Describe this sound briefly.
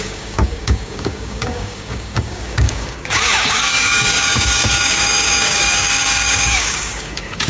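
Power drill with a screwdriver bit driving out the glovebox screws of a car dashboard, its motor whining in two runs: a short one.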